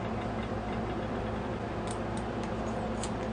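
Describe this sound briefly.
Small clicks and ticks of a metal compact LED flashlight being put together by hand.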